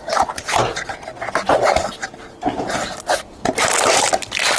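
Foil trading-card packs crinkling and rustling as they are handled and pulled out of a cardboard hobby box. The louder burst of crinkling comes near the end.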